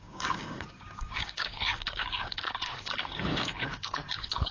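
Giant panda chewing a bamboo shoot: a quick, irregular run of crisp crunches that starts about a second in.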